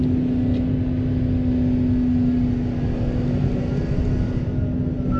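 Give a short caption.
Volvo EC300EL hybrid excavator's diesel engine running steadily under working load as it digs and swings.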